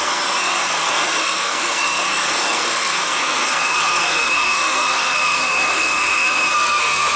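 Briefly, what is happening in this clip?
Electric RIDGID pipe threading machine switched on with a click, spinning up and running steadily while threading a pipe.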